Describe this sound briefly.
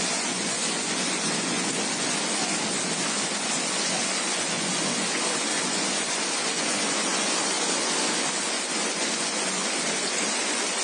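Steady rain falling on wet ground and puddles, an even hiss of splashing drops.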